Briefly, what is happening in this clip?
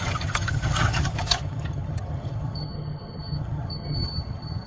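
Split cherry firewood being handled.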